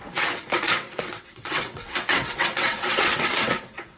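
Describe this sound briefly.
Hands working in the steel chassis of a Dell XPS 8910 desktop: irregular clicks, knocks, scrapes and rattles of metal parts, screws and cables being handled and pulled out.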